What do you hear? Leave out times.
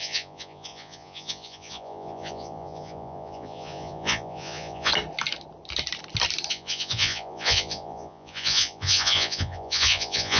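Slime being pulled from a plastic tray and pressed by hand: irregular crunchy clicks and crackles that come in short clusters.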